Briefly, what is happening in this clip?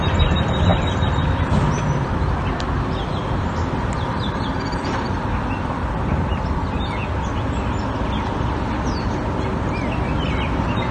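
Small birds chirping in short, scattered calls over a steady low background rumble.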